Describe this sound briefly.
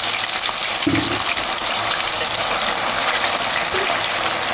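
Par-boiled potato fries going into hot oil in a steel pot.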